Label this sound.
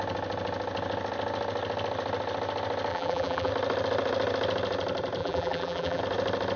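sewing machine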